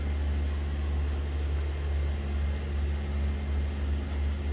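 A machine running with a steady, loud low hum at an unchanging pitch.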